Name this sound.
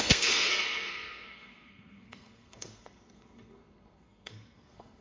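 air rifle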